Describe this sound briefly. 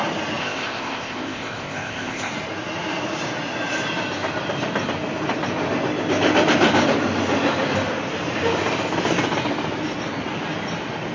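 CN double-stack intermodal container train rolling past: steady rumble of the well cars' wheels on the rail, with clicking over rail joints and a faint high wheel squeal.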